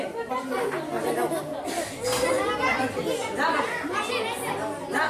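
A crowd of children chattering and talking over one another, many voices at once.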